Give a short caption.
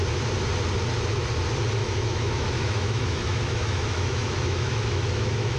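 Air Tractor 402B's Pratt & Whitney PT6A turboprop and propeller running steadily in flight, heard from inside the cockpit as a loud, even, deep drone.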